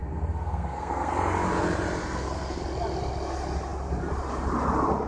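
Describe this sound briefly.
Road noise of a ride along a town street: a steady low rumble of wind and engine on the rider's microphone.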